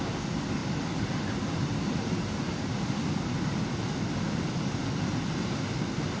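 Waterfall plunging into a pool: a steady rushing of water with no change.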